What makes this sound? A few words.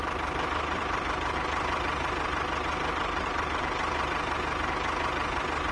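electric motor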